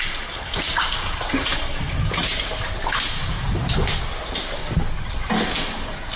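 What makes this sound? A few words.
footsteps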